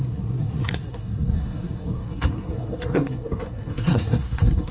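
Steady low rumble of a small fishing boat at sea, with several sharp knocks and clatters of gear on board.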